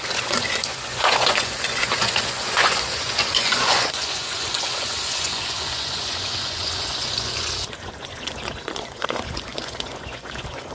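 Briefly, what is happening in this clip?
Crabs in coconut milk simmering in a wok: bubbling and sizzling.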